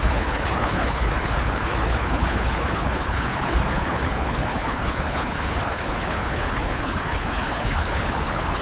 Olsztyn, Polska - West train station (2)
Train arrival in the middle. City rush. Snow is melting.
Olsztyn, Poland, 5 February 2013, ~16:00